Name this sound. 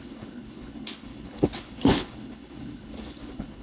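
aluminium foil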